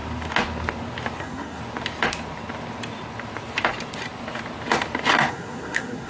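Light, irregular clicks and taps of a screwdriver loosening the captive screw on the plastic bottom cover of an HP Pavilion G4 laptop. There are a few at first, coming more often near the end.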